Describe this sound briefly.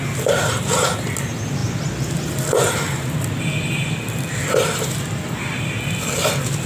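Kitchen knife cutting raw boneless chicken breast on a wooden cutting board.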